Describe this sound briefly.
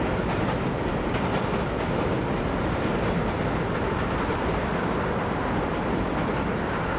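Elevated subway train running along the viaduct, mixed with city street traffic.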